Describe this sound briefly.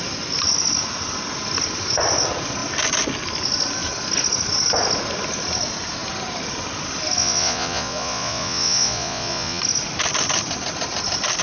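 Insect chorus: a steady high-pitched drone.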